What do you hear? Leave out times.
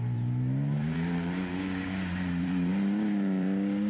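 Opel Astra race car's engine revving hard, its pitch climbing and dropping over and over as it accelerates and lifts between the tyre-stack corners.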